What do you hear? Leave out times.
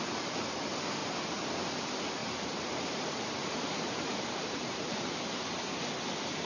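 Waterfall in full flow plunging into a rock pool, a steady rushing of water.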